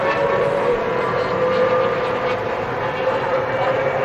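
IndyCar race cars' twin-turbo V6 engines running on the oval, a steady high whine over the hiss of track noise.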